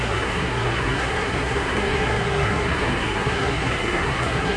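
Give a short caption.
Steady machine hum of a running fan or similar motor, with a faint held tone over a low rumble.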